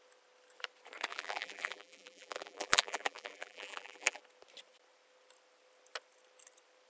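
Handling noise at a workbench: rustling, crinkling and clicks as small items and pliers are moved about, in two busy bursts in the first half, with a sharp knock about two and a half seconds in and a few single clicks later. A faint steady hum sits underneath.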